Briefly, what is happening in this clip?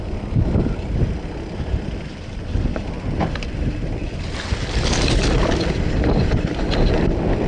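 Mountain bike riding down a rocky dirt trail: tyres rolling over dirt and rock, with knocks and rattles from the bike over bumps and wind buffeting the microphone.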